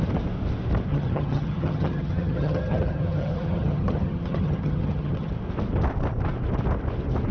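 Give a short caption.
Jet boat running upriver at speed, its 6.2-litre V8 and jet drive under steady wind buffeting on the microphone and rushing water.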